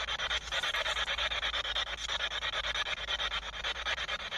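SB7 spirit box sweeping through radio stations: a hiss of static chopped into rapid, even pulses.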